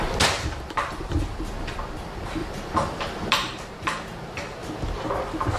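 A wooden pull-out tray in a display cabinet being slid open, with several sharp knocks and clicks of wood on wood spread through.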